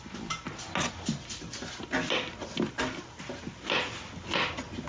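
Kitchen knife chopping Italian gourd on a cutting board: sharp knocks of the blade on the board, roughly one a second.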